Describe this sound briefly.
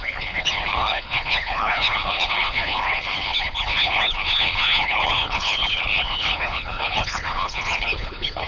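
A flock of flamingos calling, many goose-like honks overlapping without a break.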